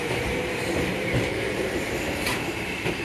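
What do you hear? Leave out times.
Toyama Chihō Railway 14760-series electric train pulling out and accelerating away: a motor whine rising in pitch, wheels clacking over rail joints a few times, the whole sound fading as the train recedes.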